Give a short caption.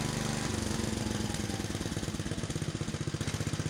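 Old garden tractor's small air-cooled engine running steadily and loudly, fresh off repairs to its idler pulley and a newly wired kill switch.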